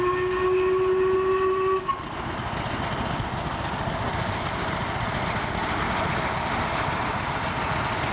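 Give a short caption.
LMS Princess Coronation class Pacific 6233 Duchess of Sutherland, a four-cylinder steam locomotive, working hard with a heavy train.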